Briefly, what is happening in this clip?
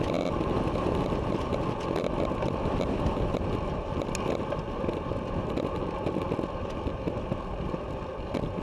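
Wind rushing over the microphone of a bicycle-mounted action camera at racing speed, mixed with tyre and road rumble on concrete, with frequent small clicks and rattles from bumps in the road.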